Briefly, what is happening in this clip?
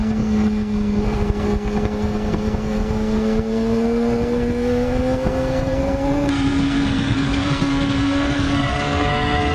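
A sportbike's inline-four engine heard onboard at track speed under steady wind noise.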